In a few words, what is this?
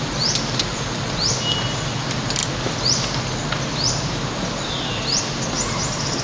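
animal call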